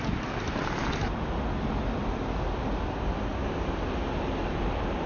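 Steady road traffic noise, a low rumble of vehicles; the higher hiss drops away suddenly about a second in.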